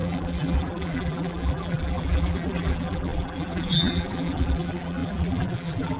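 Low, steady rumble of a moving vehicle's engine and road noise, heard from on board, easing off about five seconds in. A short high-pitched squeak cuts through about three and a half seconds in.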